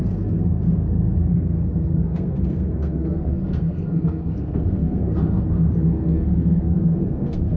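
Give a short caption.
Bus engine and road noise heard from inside the cabin while climbing a hill road.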